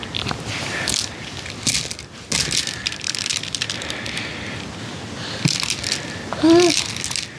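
Plastic baby link rings clacking and rattling in short bursts as they are dangled and shaken. A brief baby vocalization that arches up and down in pitch comes about six and a half seconds in.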